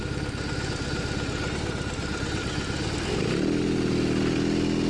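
BMW R18's big boxer twin idling with a steady pulsing beat, then revving up about three seconds in and holding the higher revs as the bike pulls away.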